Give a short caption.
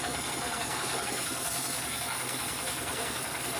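Single-cylinder diesel engine running steadily with a fast chugging beat, driving a table circular saw that cuts through waru-wood boards.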